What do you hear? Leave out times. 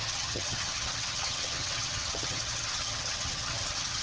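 Water spraying steadily from the holes of a perforated PVC inflow pipe and splashing onto a pond's surface, an even rushing like rain.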